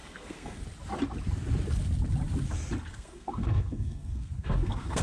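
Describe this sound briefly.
Wind buffeting the microphone, with sea noise around a small fishing boat and a few short knocks from fishing line and gear being handled.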